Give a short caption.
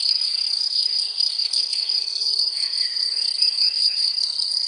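A steady, high-pitched insect trill like a chorus of crickets.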